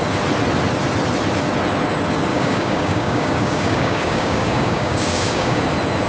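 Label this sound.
paper machine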